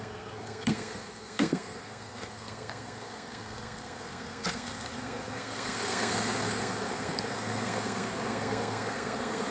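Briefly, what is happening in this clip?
A mass of honey bees buzzing as a package of bees is shaken out of its plastic cage into a hive box.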